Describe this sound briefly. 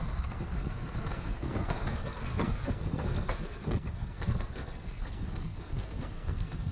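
Wind buffeting the microphone of a camera on a downhill mountain bike, a heavy low rumble, with frequent knocks and clatter from the bike over rough trail.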